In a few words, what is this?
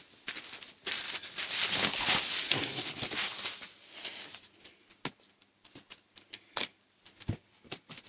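paper packet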